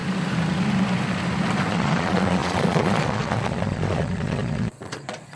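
A steady mechanical hum and rumble with a noisy hiss over it, cutting off suddenly about four and a half seconds in.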